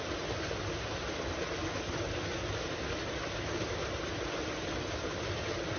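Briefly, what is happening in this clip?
A tubewell running: water gushing steadily from its outlet pipe into a concrete tank, over the steady hum of the pump.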